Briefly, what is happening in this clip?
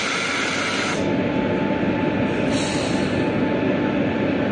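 Steady machine hum of a WAG-7 electric locomotive standing at the coupling.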